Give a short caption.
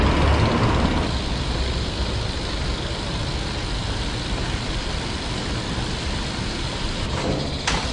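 Steady traffic rumble.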